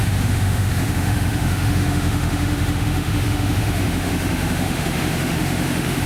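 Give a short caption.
Yamaha YZF1000R Thunderace inline-four motorcycle engine idling steadily through an Akrapovic carbon slip-on exhaust.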